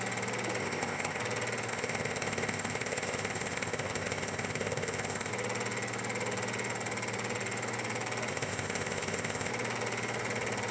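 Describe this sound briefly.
Diesel engines of hydraulic crawler excavators running steadily under load, an even drone with no pauses.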